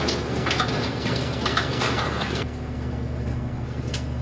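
Commercial trawl boat's engine running with a steady hum, under water rushing and splashing. A little under two and a half seconds in, the splashing stops and only the engine hum carries on.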